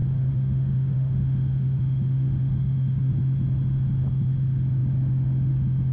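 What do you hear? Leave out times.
Touring motorcycle cruising at a steady speed: a constant low engine drone under rumbling wind and road noise.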